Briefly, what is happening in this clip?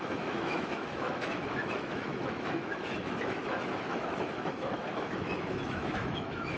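Loaded log wagons of a timber freight train rolling past close by: a steady, loud rumble and rattle of wheels and wagon bodies, with clicks and thumps as the wheels run over the rail joints.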